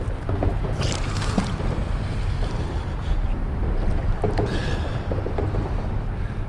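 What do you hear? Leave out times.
Wind buffeting the action camera's microphone: a steady low rumble.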